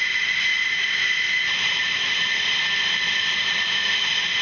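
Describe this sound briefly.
F-16 fighter jet engines running on the ground: a steady high turbine whine over a loud rushing hiss.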